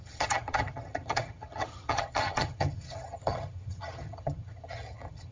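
Irregular light clicks and knocks, about fifteen in quick succession, of metal hardware against an aluminium case as a bolt and wing nut are fitted through its floor.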